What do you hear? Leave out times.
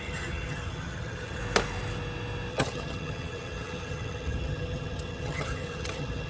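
Steady whine of a 1/14-scale RC hydraulic excavator's pump running as the machine digs and loads, with a few sharp knocks.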